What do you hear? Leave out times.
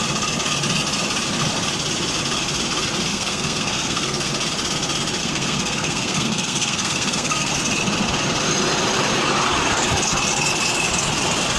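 Ride-on miniature railway train running along its track, heard from on board: a steady running noise with a few sharp clicks from the wheels on the rails.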